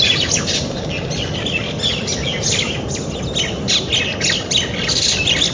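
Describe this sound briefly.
Many small birds chirping and twittering together in a dense, continuous chorus.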